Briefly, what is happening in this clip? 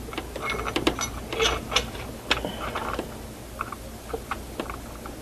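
Irregular metallic clicks and taps of starter bolts being threaded by hand into a replacement starter motor and the starter being shifted into place, over a steady low hum.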